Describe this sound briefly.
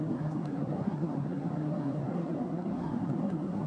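Steady cabin roar of a Boeing 767-300ER in cruise flight, the engines and airflow heard from inside the passenger cabin.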